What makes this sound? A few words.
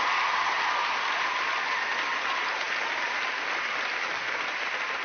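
audience applause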